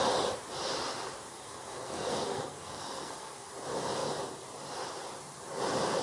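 A woman's slow, steady breathing, soft and even, with a stronger and a weaker breath alternating about once a second: roughly four full in-and-out cycles.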